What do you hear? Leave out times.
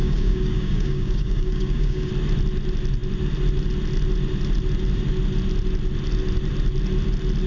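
Piston engine and propeller of a homebuilt Volksplane VP-2 running steadily in flight, a loud low rumble.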